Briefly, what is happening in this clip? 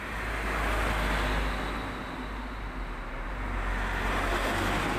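Road traffic: two vehicles pass one after the other, their tyre and engine noise swelling and fading.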